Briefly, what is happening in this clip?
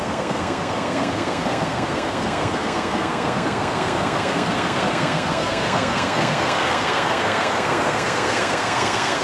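Shallow mountain creek rushing over stones and small cascades: a steady, even rush of water.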